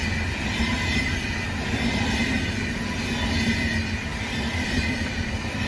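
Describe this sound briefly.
ÖBB Railjet passenger train passing at speed.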